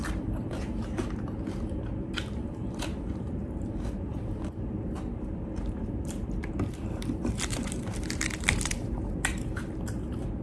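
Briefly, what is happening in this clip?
A person biting and chewing crispy deep-fried pork.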